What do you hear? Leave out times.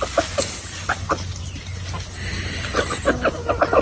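Backyard hens clucking in quick runs of short clucks while they feed on scattered bread.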